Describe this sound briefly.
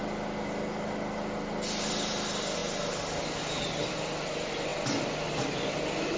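New York City subway train standing at a station with a steady hum.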